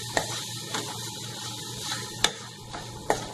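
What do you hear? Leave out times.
Wooden spatula stirring and scraping a thick mix of milk powder, ghee and condensed milk in a nonstick kadai.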